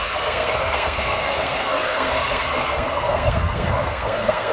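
Hand-held hair dryer running steadily on hot air, a rushing hiss with a faint steady hum, aimed at a motorcycle fuel tank to warm the decal adhesive. A brief low rumble comes in about three and a half seconds in.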